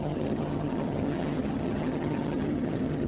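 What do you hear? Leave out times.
Steady, loud rush of wind and turboprop engine noise heard from the open rear ramp of a C-130J Super Hercules in flight.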